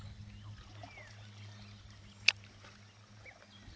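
Canoe paddles faintly working the water over a steady low hum, with one sharp click about halfway through and a couple of faint high chirps.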